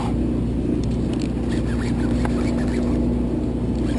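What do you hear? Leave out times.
Party boat's engine running with a steady low drone.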